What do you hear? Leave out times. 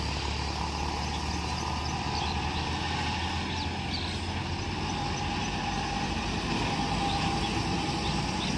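Container truck's engine running as it drives along the road, a steady low drone.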